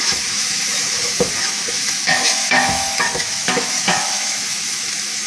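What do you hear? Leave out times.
Diced onions and garlic sizzling steadily in olive oil in a large stainless steel pot.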